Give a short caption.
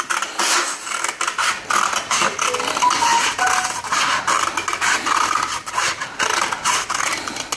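Scissors cutting through a paper plate to remove its inner circle.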